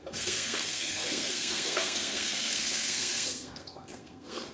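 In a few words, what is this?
water tap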